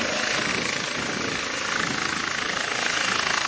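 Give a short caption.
Eurocopter EC135 police helicopter hovering low and moving off, its main rotor and turbines running loud and steady.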